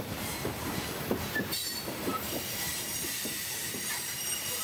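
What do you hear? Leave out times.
Coal cars of a CSX unit coal train rolling past on a curve, their wheels squealing against the rail in several high, steady tones over the rumble and clatter of the wheels.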